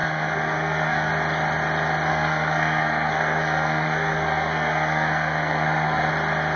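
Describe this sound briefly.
On-board engine of a self-contained mobile conveyor running steadily with an even, unchanging hum as the remote-controlled conveyor moves itself.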